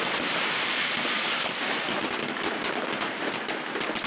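Fireworks display: aerial shells and rising comets going off, with many sharp bangs and pops in quick succession over a steady hiss and a louder cluster of bangs near the end.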